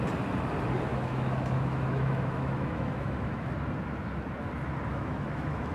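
Steady outdoor road-traffic noise, with a low vehicle engine hum for a couple of seconds about half a second in.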